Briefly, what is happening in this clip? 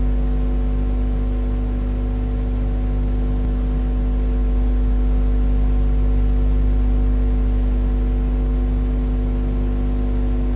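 Steady electrical mains hum with an even layer of hiss. Nothing else is heard.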